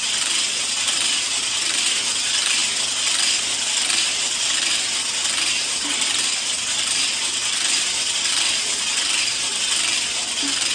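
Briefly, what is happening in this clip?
Segmented weighted hula hoop spinning around the waist, its weighted ball running round the track with a fast, steady rattling.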